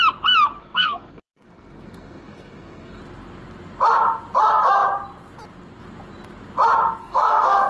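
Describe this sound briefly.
Northern cardinal singing: two down-slurred whistles.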